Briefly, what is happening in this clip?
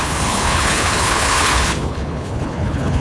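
Garden hose spray nozzle hissing as water sprays onto soil and potted plants.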